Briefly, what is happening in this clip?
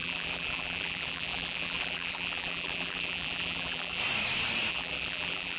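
Pressure washer spraying from the wand, a steady high hiss of water jetting from the nozzle that starts abruptly and holds without a break.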